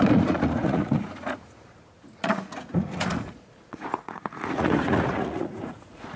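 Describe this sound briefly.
Irregular knocks, clatter and scraping of a black plastic trapping sled and gear being moved about on a pickup truck's tailgate and bed.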